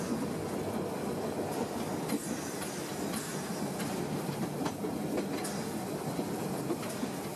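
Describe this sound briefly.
Narrow-gauge steam locomotive on the move, heard from its front end: a steady rumble of the running gear and wheels on the rails.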